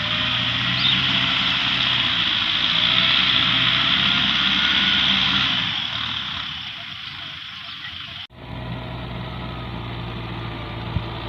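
Farm tractor engine running steadily as it pulls a rotary tiller through dry rice stubble. It is distant at first, with a high hiss over it. After a sudden cut about eight seconds in, it is close and fuller.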